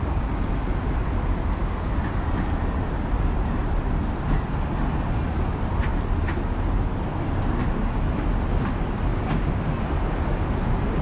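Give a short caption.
Steady city street noise in the rain: traffic and the hiss of rain and wet road over a constant deep rumble, with no single event standing out.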